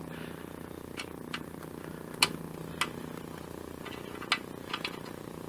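Scattered light metallic clicks and taps as a bolt is handled and fitted by hand on a small mower engine, about eight in all, the sharpest about two seconds in.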